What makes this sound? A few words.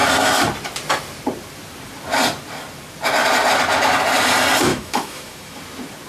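chisel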